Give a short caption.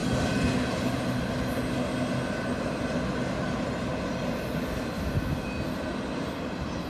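Tail end of a Union Pacific double-stack container freight train rolling past and away, with the steel wheels rumbling on the rails and a faint wheel squeal. The sound fades steadily as the last cars pull away.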